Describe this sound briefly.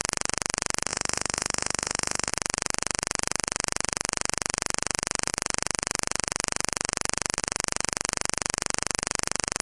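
Steady hiss like static or white noise.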